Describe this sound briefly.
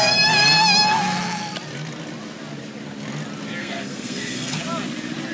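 A car doing a burnout: the engine revs up and down a few times.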